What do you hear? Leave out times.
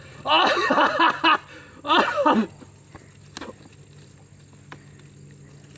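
A man's wordless vocal outbursts as Mentos foam erupts from the Pepsi bottle at his mouth.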